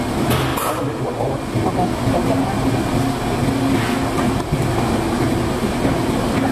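Steady droning hum of air conditioning and ventilation blowing through ceiling vents, with a brief hiss about half a second in.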